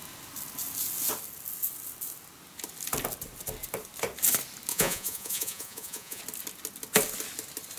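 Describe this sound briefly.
Seasoning being shaken from a glass spice bottle over a tomahawk rib-eye and rubbed in by nitrile-gloved hands. The sound is a string of irregular light taps, rattles and rustles against the paper plate, with a few sharper clicks.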